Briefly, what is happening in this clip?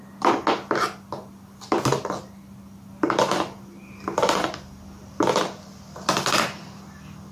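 Metal spoon scraping and clinking against the bowl of a small food chopper while stirring a wet, blended mixture.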